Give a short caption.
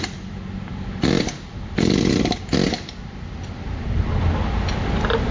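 Snap-on PH3050B pneumatic air hammer firing in short, loud bursts, about ten of them.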